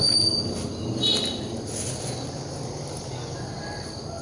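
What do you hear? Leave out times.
Brush being cleared by hand.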